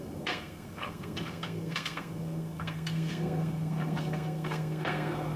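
Ratchet strap being handled just after tightening: a sharp click about half a second in, then several lighter clicks and knocks. A steady low hum sets in about one and a half seconds in and continues.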